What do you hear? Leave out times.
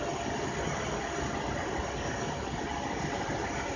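Steady low background noise.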